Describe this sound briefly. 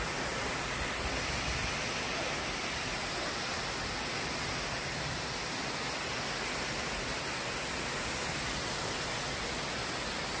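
Heavy tropical rain pouring steadily, a dense even hiss, with a low gusty rumble of wind swelling at times.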